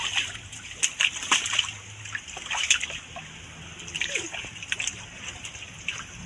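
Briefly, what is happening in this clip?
Shallow water splashing and sloshing as hands grab among a heap of wriggling catfish, a busy patter of many small splashes.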